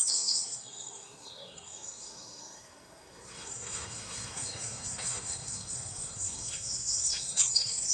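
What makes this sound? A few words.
bird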